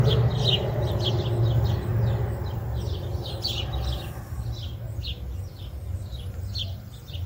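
Small birds chirping: many short, high chirps, each sliding downward, repeated irregularly, over a low steady hum.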